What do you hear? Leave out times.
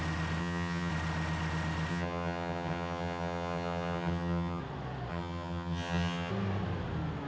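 Oliver 1650 tractor engine running in the shop.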